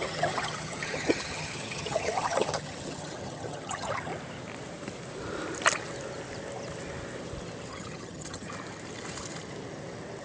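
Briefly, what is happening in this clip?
Small ripples lapping and trickling against a rocky shoreline in shallow, calm sea water: faint, with scattered little plops and splashes.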